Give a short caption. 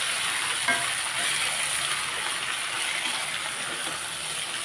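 Water spinach sizzling steadily as it is stir-fried in a metal wok, with a few sharp knocks of the spatula against the pan.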